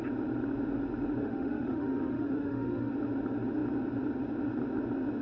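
Steady flight-deck noise of a Boeing 737 in flight: a constant, even rushing hum of airflow and engines that does not change.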